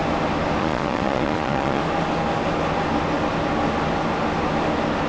Sound effects > Other mechanisms, engines, machines
250812 105554 PH Large ventilation system
Large ventilation system. (loopable) I recorded this large ventilation system from the fitting room of Unitop department store, located near Calapan city (Oriental Mindoro, Philippines). Recorded in August 2025 with a Zoom H6essential (built-in XY microphones).